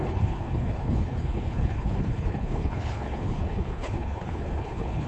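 Passenger train coaches rolling out of a station at low speed, heard from aboard at the coach doorway: a steady low rumble of wheels on rail, with a couple of faint clicks.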